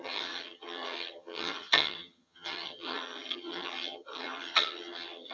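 Steel spoon stirring milk custard in a metal pot, a rhythmic scraping against the pot's bottom and sides. Twice, about two seconds in and near the end, it clinks sharply against the pot.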